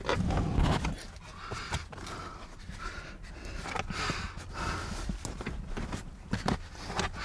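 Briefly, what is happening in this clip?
Molded rubber floor liner being pushed and slid into a car's footwell: scraping and rubbing against the carpet and trim, with many short knocks and scuffs as hands work it into place.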